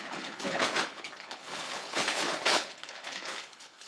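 Plastic packaging crinkling and rustling as it is handled: a pair of pants in a clear plastic bag pulled out of a plastic mailer and held up. It is loudest at the start and dies down toward the end.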